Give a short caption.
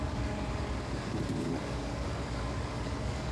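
Menzi Muck M545x walking excavator running, its diesel engine and hydraulics working steadily as the boom and loaded bucket move, with a higher steady tone that drops out and returns a few times.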